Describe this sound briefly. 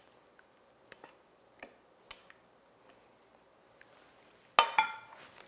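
Spatula knocking and scraping against a stainless steel mixing bowl while chocolate mousse is scraped out: a scatter of light clicks.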